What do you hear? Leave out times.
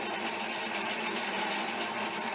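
Automatic tubular-mesh loader and cutting machine running steadily: an even mechanical whir and hiss with a few faint steady hums.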